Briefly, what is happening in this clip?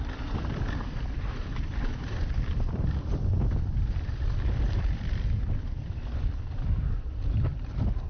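Mountain bike riding down a rocky dirt trail, its tyres crunching over loose rock and the bike rattling with many short clicks.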